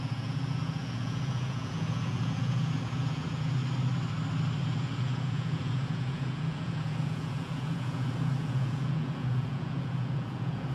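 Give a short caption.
Class 68 diesel-electric locomotive with its V16 engine, pulling a passenger train away from a standstill.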